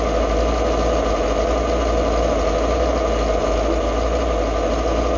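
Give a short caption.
Ford 351 Cleveland V8 in a rough-truck Bronco running steadily at the line.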